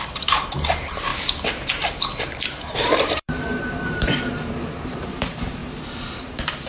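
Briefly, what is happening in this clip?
Close-up eating of marinated mud snails.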